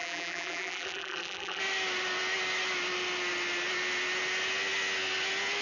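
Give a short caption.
Racing sportbike engine held at high revs, its pitch rising and falling smoothly as the bike speeds up and slows through the course.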